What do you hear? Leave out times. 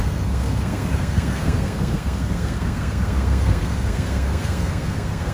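Wind noise and a steady low rumble aboard a sailboat motor-sailing with the main up through rough, mixed-up seas, with waves washing past the hull.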